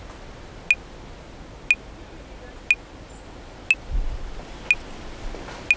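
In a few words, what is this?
metronome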